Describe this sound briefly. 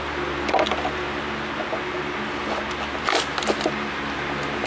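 Plastic LEGO bricks clicking and rattling as hands work a brick-built toy garbage truck: a few short clusters of sharp clicks.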